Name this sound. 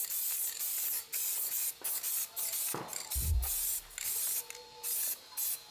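spray gun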